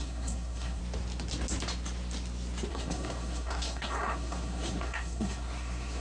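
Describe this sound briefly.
Irregular light clicks and rustling of a chocolate Labrador puppy scrambling about and being handled, over a steady low hum.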